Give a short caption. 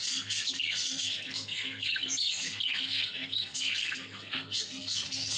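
A group of budgerigars chattering and warbling without pause, a dense mix of quick chirps and squawks.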